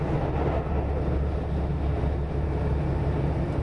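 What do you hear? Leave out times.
KiHa 185 series diesel railcar running along the line, heard from inside the car: the steady drone of its diesel engine over the rumble of wheels on rail.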